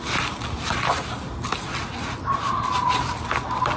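A fork scraping and clicking against a plastic container as it stirs a crumbly oatmeal and brown sugar mixture. A faint drawn-out animal call sounds in the background about midway.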